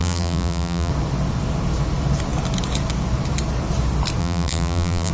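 Small plastic toy pieces clicking and tapping as they are handled and pressed together: a scatter of light clicks, the sharpest about four and a half seconds in, over a low steady hum.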